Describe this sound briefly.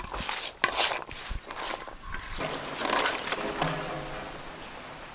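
Hands crushing and mixing chopped vegetables with turmeric and salt: crackly, crunching rustles.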